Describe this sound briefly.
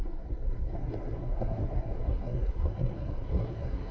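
Budapest tram running along the line, heard from aboard: a steady rumble of wheels on rail.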